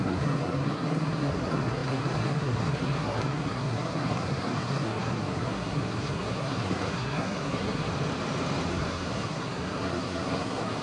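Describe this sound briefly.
Semi truck diesel engine running steadily, with traffic noise.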